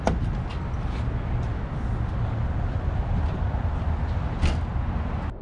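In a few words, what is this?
street ambience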